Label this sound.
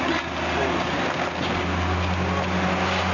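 vehicle engine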